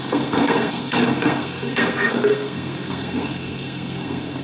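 Battered onion rings sizzling in hot oil in a frying pan as a steel spoon scoops them out. The spoon scrapes and knocks against the pan several times in the first two and a half seconds, then only the sizzle goes on.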